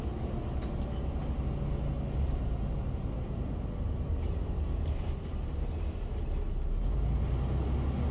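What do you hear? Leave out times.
Scania bus diesel engine heard loudly from the rear saloon, working hard as the bus drives: a deep, strong engine note that builds, eases and builds again several times as it accelerates, with the pitch gliding up and down.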